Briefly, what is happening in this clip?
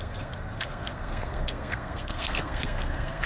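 Scattered knocks, clicks and scrapes of hands setting coconut shells and stones into soil.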